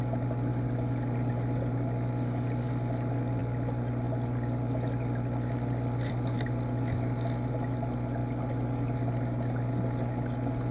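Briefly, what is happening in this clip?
Steady low hum of a saltwater aquarium's pump running, picked up through the tank, with a few faint clicks scattered through it.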